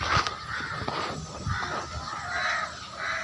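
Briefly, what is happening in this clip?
Birds calling over and over in short, closely repeated notes. A few low bumps come through.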